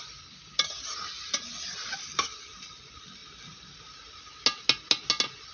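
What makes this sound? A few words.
frying pan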